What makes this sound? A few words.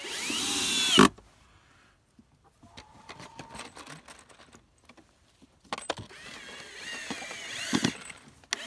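power drill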